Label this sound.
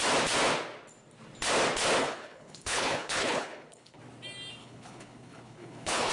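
pistol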